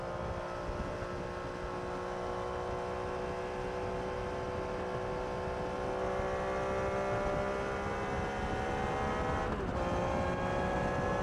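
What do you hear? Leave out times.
Triumph Trident 660's inline three-cylinder engine through its stock exhaust, heard from the rider's seat at road speed over wind and road noise.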